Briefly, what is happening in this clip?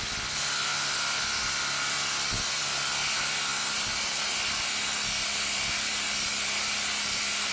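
Bosch brushless impact driver running steadily on its impact mechanism, hammering without a break as it backs a 4-inch hex-head screw out of a wood stump through a socket on its half-inch anvil.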